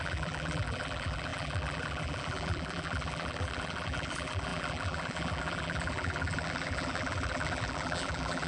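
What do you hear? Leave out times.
Six-cylinder diesel engine of a Dutra tractor idling steadily, with an even pulse and no change in speed.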